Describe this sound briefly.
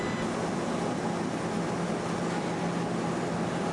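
Electric motors and pumps of a fruit-processing line running together: a loud, steady hum and whir with several thin, steady whines on top.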